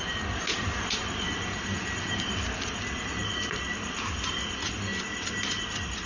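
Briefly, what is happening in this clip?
Steady background chirping of insects, with a handful of sharp light clicks and taps scattered through it.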